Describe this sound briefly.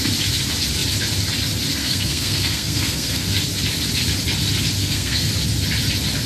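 Steady, even hiss of noise with faint fine crackles, like light rain.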